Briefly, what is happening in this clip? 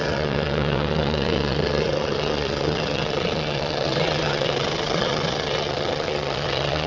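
Helicopter coming in to land: the rotor and turbine run steadily as it descends, touches down on the field and sits with its rotor still turning, and a crowd's voices sound underneath.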